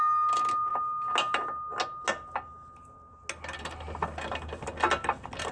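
A metal clank at the start from the socket wrench on a front subframe bolt, leaving a ringing tone that fades over about three and a half seconds. Then quick ratchet clicking as the big bolt is worked loose.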